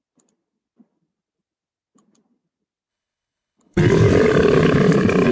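A few faint, widely spaced clicks in near silence, then near the end a loud, rushing noise cuts in suddenly: the soundtrack of an outdoor field video starting to play.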